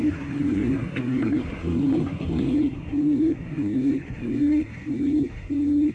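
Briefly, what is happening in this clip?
A recorded quail call played through a speaker as a trapping lure.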